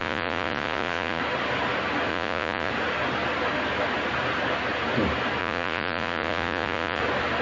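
Steady, even hiss of background noise, with one faint soft knock about two-thirds of the way through.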